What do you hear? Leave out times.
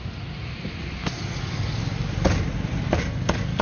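Cleaver chopping a roasted duck on a plastic cutting board: a run of sharp knocks coming in quick bursts, over a steady low background rumble.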